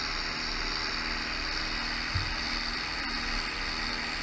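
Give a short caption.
Tractor engine running steadily while pulling an orchard sprayer, over a steady high hiss.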